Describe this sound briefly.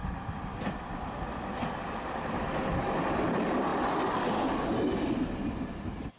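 AC Cars railbus W79978 running past at close range, growing louder as it goes by.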